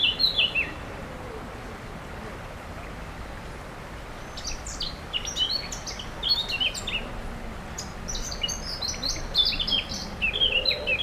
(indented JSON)
{
  "title": "Rue des Pélicans, Aix-les-Bains, France - Fauvettes",
  "date": "2022-07-12 11:30:00",
  "description": "Près du Sierroz allée Marcel Mailly, les fauvettes sont sans concurrence à cette époque, le niveau du Sierroz est très bas .",
  "latitude": "45.70",
  "longitude": "5.89",
  "altitude": "239",
  "timezone": "Europe/Paris"
}